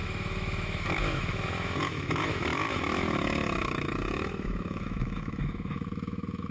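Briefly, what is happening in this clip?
Yamaha sport ATV engine.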